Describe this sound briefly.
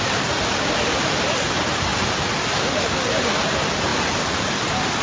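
Floodwater rushing down a swollen muddy torrent in a loud, steady rush, with faint shouting voices under it.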